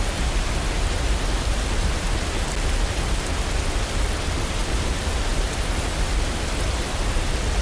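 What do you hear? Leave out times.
Whitewater river rapids rushing steadily over boulders below a cascade: a dense, even wash of water noise with a deep rumble underneath.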